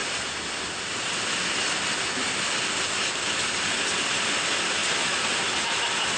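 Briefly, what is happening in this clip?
Homemade vortex machine running: the motor-driven rotor above the table whirring with a rush of air, growing steadily louder.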